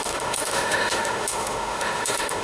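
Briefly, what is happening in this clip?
A plastic Bakugan figure being handled and snapped shut into its ball form: scattered small sharp clicks of its hinged parts.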